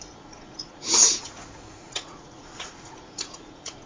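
Eating sounds from a person chewing: a short breathy huff, like a sniff or exhale, about a second in, then a few faint mouth clicks.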